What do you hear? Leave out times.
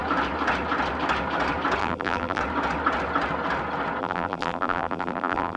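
Small narrow-gauge diesel locomotive's engine running steadily at a low, even throb.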